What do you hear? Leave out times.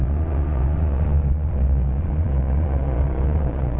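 Vehicle engine running at road speed, with a constant low road-and-wind rumble underneath.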